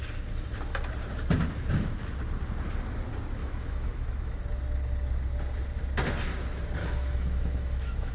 Demolition of old house, traffic sound, Binaural recordings, Sony PCM D100+ Soundman OKM II